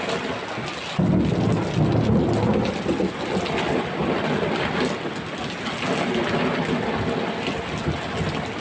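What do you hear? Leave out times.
Heavy rain falling steadily in a thunderstorm.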